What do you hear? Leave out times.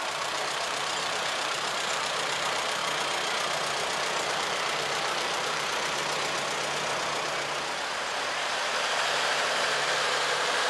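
Antique farm tractor engines running at low parade speed as several tractors pass one after another, among them a Farmall Cub, an Allis-Chalmers and a John Deere. The engine sound is steady and continuous, with small swells as each tractor comes close.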